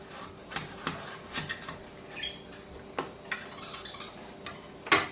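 Thin spatula scraping and clicking against the inside walls of metal loaf pans, loosening the edges of baked loaves that have stuck to the pan. Short, irregular scrapes and ticks, with one louder metal clink about five seconds in.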